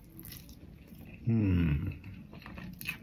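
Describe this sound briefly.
Someone bites into a piece of crispy-skinned Jollibee fried chicken and chews it, with scattered crunches.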